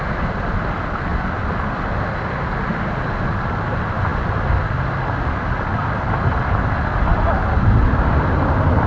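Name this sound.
car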